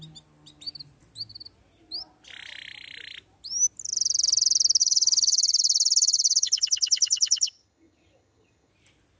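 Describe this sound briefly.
Domestic canary singing: a few short chirps and a buzzy phrase.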